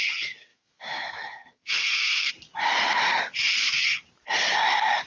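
A woman breathing hard and audibly, short hissing breaths in and out about once a second, with no voice, as she works through alternating knee bends in downward dog.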